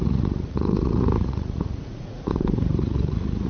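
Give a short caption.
Domestic cat purring steadily.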